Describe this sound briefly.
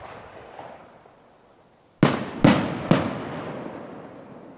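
Aerial firework shells bursting: about a dozen sharp bangs in irregular groups, each trailing off in a fading echo.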